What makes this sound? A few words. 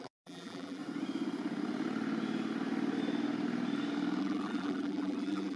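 vehicle engine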